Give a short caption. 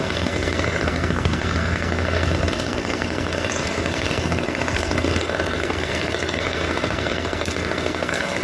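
A chainsaw running steadily at an even speed.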